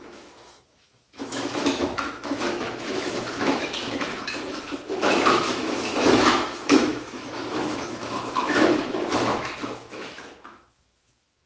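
Small plastic paint pots knocking and scraping against one another for about nine seconds as someone rummages through them for a particular colour.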